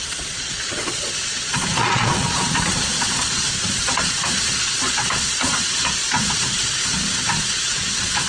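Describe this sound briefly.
Chopped red onion and red pepper sizzling in a small frying pan, with a spatula stirring and tapping against the pan.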